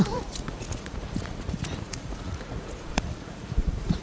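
Footsteps and microphone handling noise as a handheld microphone is carried to an audience member at the back of a hall: irregular soft knocks and rustles, with one sharp click about three seconds in.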